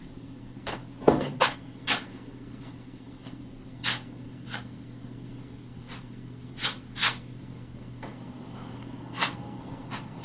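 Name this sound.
kitchen clatter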